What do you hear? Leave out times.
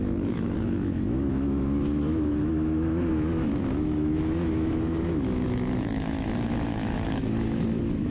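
250cc dirt bike engine heard from the rider's helmet, running under load on a rough dirt track, its pitch rising and falling with throttle and gear changes.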